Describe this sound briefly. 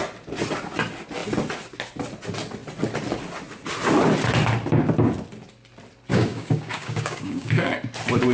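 Cardboard box opened by hand and tool packaging handled on a table: irregular rustles, tears and knocks.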